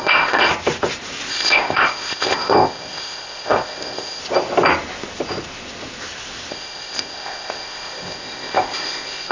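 A hand tool scraping and clinking against the steel cheek of a Minsk motorcycle crankshaft, cleaning baked-on carbon deposits from the flywheel face and its holes. Irregular scrapes and light metallic clinks, pausing for a few seconds past the middle before a few more near the end.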